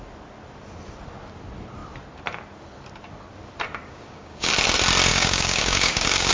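Cordless impact wrench driving a bolt into the stub shaft assembly of a motorcycle bolt-on rake kit. It starts abruptly about four and a half seconds in, after a few faint clicks of metal parts being handled.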